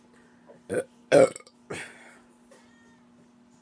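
A woman burps loudly once, about one and a half seconds in, with a shorter, quieter sound just before it and another just after.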